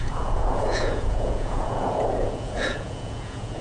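A man breathing hard in time with bouncing arm-stretch reps: two short, hissy breaths about two seconds apart. Wind rumbles on the microphone and swells in the first half.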